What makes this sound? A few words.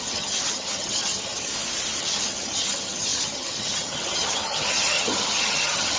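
spray foam gun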